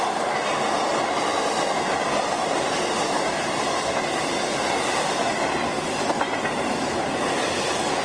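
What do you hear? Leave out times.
CSX intermodal freight train of double-stack container and trailer cars passing close by at speed: loud, steady rumble and rattle of the cars and wheels on the rails.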